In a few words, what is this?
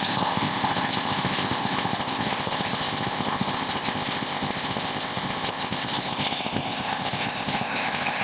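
rice thresher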